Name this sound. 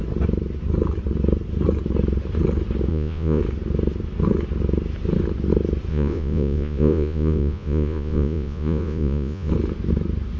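cat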